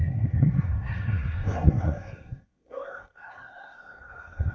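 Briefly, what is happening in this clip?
Roosters crowing, several long pitched calls over a steady low rumbling noise.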